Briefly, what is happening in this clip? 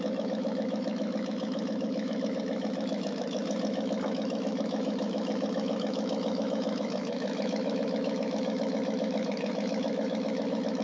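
A 1981 Donzi speedboat's Volvo Penta V8 engine idling steadily.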